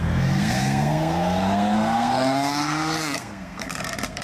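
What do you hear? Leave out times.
Sports cars' engines revving and accelerating away one after another, their note climbing steeply on hard pulls.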